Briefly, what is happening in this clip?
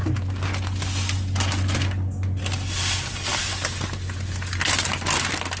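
Plastic bag of sugar crinkling and rustling in the hand as it is poured into a plastic jug of juice.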